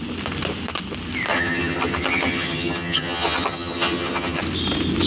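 A small utensil clicking and tapping against a metal frying pan as pieces of fried mushroom are picked out, in scattered sharp ticks. Birds chirp briefly in the background.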